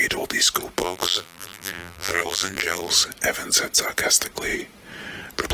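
A man whispering, reading a story aloud, with crisp hissing sibilants.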